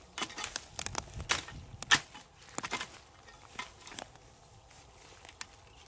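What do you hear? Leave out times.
A long blade chopping and jabbing into dry grass and twigs on the ground.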